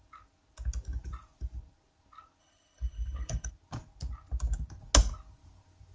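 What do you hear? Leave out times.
Computer keyboard typing in three quick bursts of keystrokes with short pauses between, the last burst ending in one louder keystroke.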